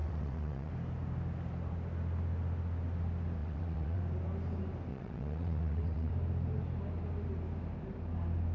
A tourists boat is passing by on the Seine river near the Notre-Dame cathedral.